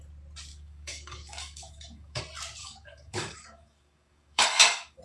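Dishes being handled over a wash basin and plastic dish rack: water dripping and splashing with light rubbing and clinks, then two louder bursts in quick succession near the end.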